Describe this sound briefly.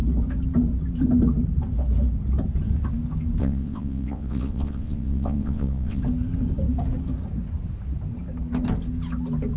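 Steady low hum of a boat's bow-mounted electric trolling motor holding the boat in place on spot-lock, its pitch wavering slightly.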